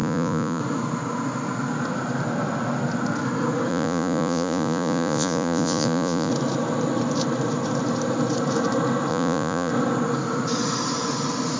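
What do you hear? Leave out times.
Pit Boss pellet smoker running, a steady mechanical drone from its fan.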